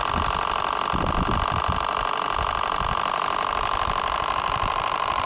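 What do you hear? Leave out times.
Q series V-twin model steam engine running under steam with a steady hiss.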